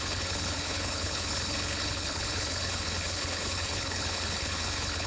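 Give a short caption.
BMW R1200GS Adventure's boxer twin engine idling steadily in neutral.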